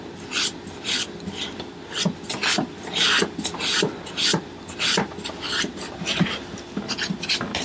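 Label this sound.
cat scratching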